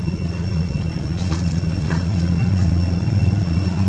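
A steady low motor rumble with a constant high whine above it, and a couple of faint short chirps about one and a half and two seconds in.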